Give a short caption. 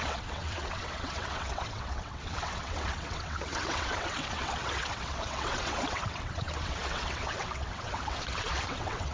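Small lake waves lapping and washing at the shoreline, an uneven watery splashing, over a steady low rumble.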